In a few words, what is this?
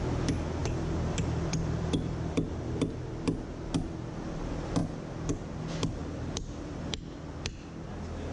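hammer drill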